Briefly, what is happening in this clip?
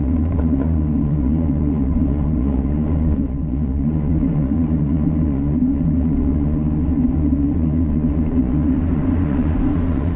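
Wind rush and tyre-on-road noise from a time-trial bicycle riding at speed, picked up by a camera mounted low on the bike: a loud, steady low rumble.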